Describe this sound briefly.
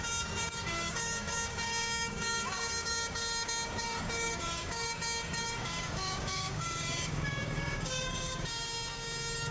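Telolet bus horns, multi-tone air horns on tour buses, playing quick tunes of short stepped notes.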